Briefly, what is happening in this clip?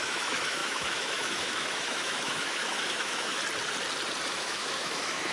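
Creek water running steadily over rock, a constant even rush with no break.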